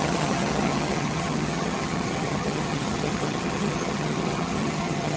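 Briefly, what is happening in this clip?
Steady, loud rumble of a large car ferry's engines and propellers working while it docks, with a constant low hum under the churning noise.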